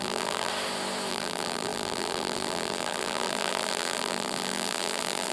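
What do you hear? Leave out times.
Pressure washer running steadily: a constant motor-and-pump hum with several fixed tones under a loud, even hiss of water spray.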